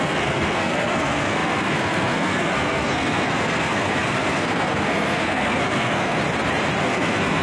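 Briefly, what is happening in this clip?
Steady rushing of a river in flood, fast muddy floodwater pouring past in a strong current.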